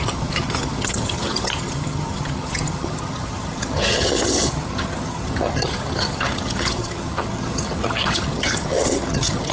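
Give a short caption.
Close-miked eating sounds: chewing and slurping instant noodles, with many short clicks of a fork in the paper cup.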